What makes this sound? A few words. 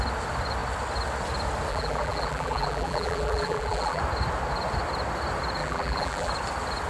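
cricket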